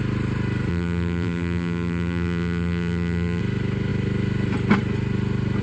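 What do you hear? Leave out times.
The gas engine of a Central Machinery towable backhoe running at a steady speed while the boom and bucket are worked, with a few sharp knocks.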